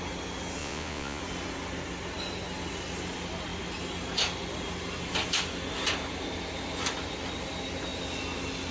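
Mobile crane's diesel engine running steadily with a low hum. Five sharp knocks come between about four and seven seconds in.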